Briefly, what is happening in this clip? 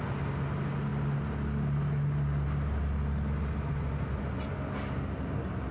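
Road traffic passing close by in a steady stream: trucks, cars and motorcycles driving past with tyre noise and engine hum.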